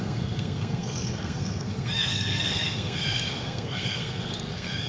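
Young macaques giving a run of short, high-pitched squeals, starting about two seconds in and repeating several times.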